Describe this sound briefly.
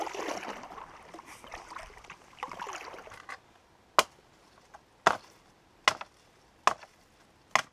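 Axe chopping a dry dead stick of firewood.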